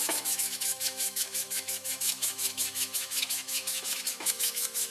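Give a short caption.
Hand sanding the metal body of a tin oil lamp with 400-grit wet-and-dry sandpaper: rapid, continuous back-and-forth rubbing strokes.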